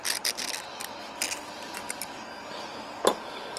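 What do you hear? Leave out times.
A slim metal tool scraping and tapping inside the bore of a four-jaw lathe chuck: light scattered scrapes and clicks.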